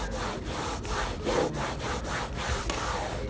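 A cloth rubbed back and forth over plastic car door trim, working teak oil into the faded plastic: a soft, rhythmic swishing of about three strokes a second.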